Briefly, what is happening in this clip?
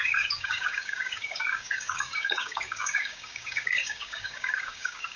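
Chicken pieces frying in oil in a pan: a steady, fairly quiet crackle of small pops and spits.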